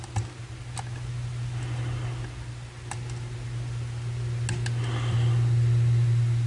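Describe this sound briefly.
Metal hook pick working the pins of a brass pin-tumbler lock cylinder held under tension.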